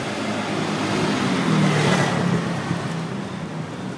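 A motorcycle passing close by on the street, its engine growing louder to a peak about two seconds in and then fading as it goes by.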